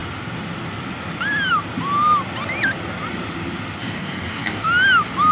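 Baby macaque giving short, high, arched cries in two bouts: three about one and a half seconds in, then two more near the end.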